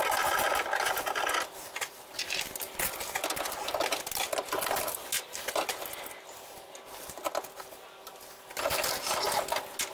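Hand socket ratchet clicking in quick runs, with light metal clinks of tools, while bolts are undone under the car. The clicking is busiest near the start and again near the end, with a quieter stretch in the middle.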